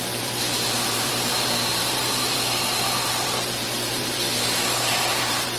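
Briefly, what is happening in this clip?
Belt grinder running with a steady hum while wooden knife handle scales are pressed against the moving belt, giving a rasping sanding hiss that swells and fades with each pass.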